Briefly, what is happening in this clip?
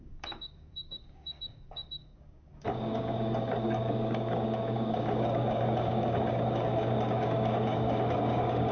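Computerized sewing machine, a Singer 7285Q Patchwork, giving a few clicks and a series of short high beeps.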